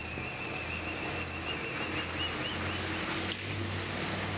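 Jeep Grand Cherokee's 5.2-litre V8 under heavy throttle, pushing through deep mud and snow with the tyres churning, and working harder about three and a half seconds in. A high, wavering whistle-like tone sounds over it until then and stops with a sharp click.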